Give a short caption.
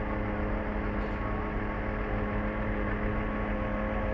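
An engine running steadily at a constant speed: an even drone with a fixed hum over a haze of noise, and no change in pitch.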